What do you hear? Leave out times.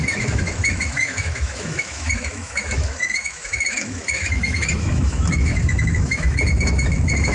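Steady low rumble of a vehicle driving along a forest dirt track, with birds calling over it.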